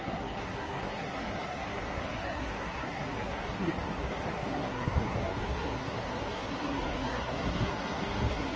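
Gullfoss waterfall rushing steadily, with wind buffeting the microphone in a few brief low gusts.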